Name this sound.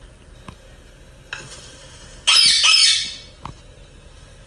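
parakeet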